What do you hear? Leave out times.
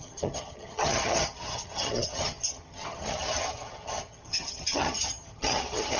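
Carpet fitting by hand: irregular knocks, taps and scraping of tools and carpet as it is worked into the edge at the base of a wardrobe.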